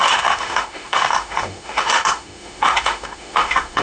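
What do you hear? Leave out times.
Small handmade steel engine valves being set down one after another on a cloth-covered bench, giving about a dozen irregularly spaced metallic clicks and clinks.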